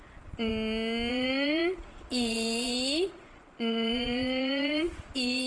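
A woman's voice sounding out the letter sounds 'n' and 'i' as long drawn-out tones, four held sounds of about a second each, every one rising in pitch at its end.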